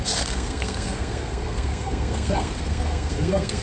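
A short rustling hiss of dry brush being handled as a brush pile is set alight, then a few faint clicks, over a low steady rumble.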